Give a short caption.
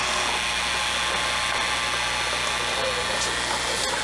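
Hitachi-built RCA VCR mechanism threading a cassette when play is pressed.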